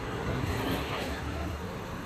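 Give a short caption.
Low, steady street-traffic rumble with scattered sharp metallic clicks and clinks from hand tools working on a motorcycle's wooden shipping crate.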